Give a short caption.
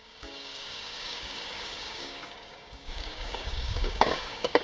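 Steel ladle stirring a masala that is sizzling and bubbling in an aluminium pot over a wood fire, knocking and scraping against the pot with sharp clinks.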